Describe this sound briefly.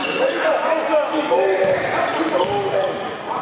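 Basketball being dribbled on a gym's hardwood court.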